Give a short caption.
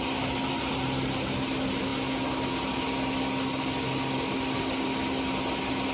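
Cooling fans of a jewelry laser welding machine running, a steady whirring hiss with a low, even hum underneath.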